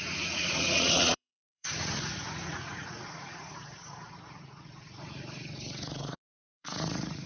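A motor vehicle passing with a rushing noise that swells to its loudest about one and a half seconds in and then slowly fades. It is broken twice by half-second gaps of dead silence.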